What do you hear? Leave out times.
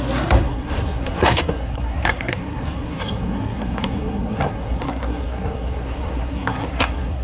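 A car-top awning being handled on a roof rack.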